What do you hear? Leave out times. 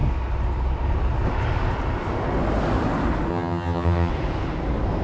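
Wind buffeting the microphone during a snowstorm.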